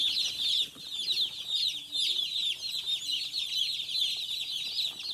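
A large brood of young broiler chicks peeping without pause: a dense chorus of many high, short, falling peeps.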